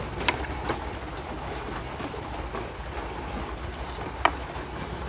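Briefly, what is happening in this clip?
Ewe being milked by hand: sporadic squirts of thick sheep's milk hitting a small plastic cup, heard as a few sharp ticks and spatters over a faint steady hiss.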